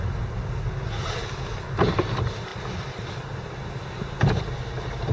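Low steady rumble of a car idling or creeping forward in a queue, heard from inside the cabin, with a couple of short knocks about two and four and a half seconds in.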